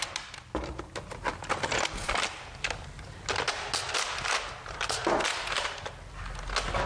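Nerf foam-dart blasters firing: an irregular run of sharp pops and plastic clacks, coming in clusters several times.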